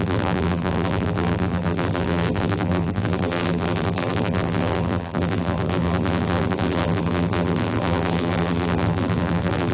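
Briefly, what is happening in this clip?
A massed barrage of Kerala temple-festival fireworks (vedikkettu): firecracker and shell blasts come so thick and fast that they merge into one continuous, very loud din.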